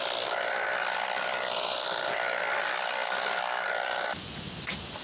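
A small motor running with a steady whine, which cuts off suddenly near the end, leaving quieter ambience with two sharp clicks.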